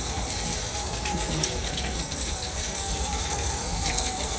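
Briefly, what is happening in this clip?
Water still rushing steadily beneath and behind a frozen waterfall, a continuous gushing hiss.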